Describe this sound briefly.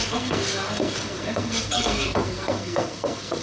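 Pieces of mutton liver, kidney and heart sizzling in oil in a black karahi, stirred with a spatula that scrapes and knocks against the pan in short, irregular strokes over a steady frying hiss.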